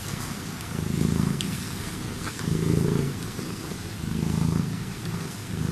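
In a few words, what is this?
cat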